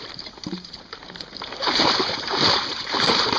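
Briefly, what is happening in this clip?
Horse pawing at shallow creek water with a front hoof, making repeated splashes.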